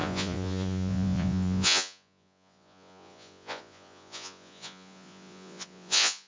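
Pneumatic stapler firing staples through the trailer's metal skin into the wood framing: two sharp shots, about two seconds in and near the end, with a few fainter clicks between them. A steady low hum runs under the first two seconds and cuts off suddenly.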